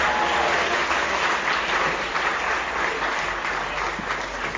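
Audience applauding: sustained clapping from a large crowd, tapering off near the end.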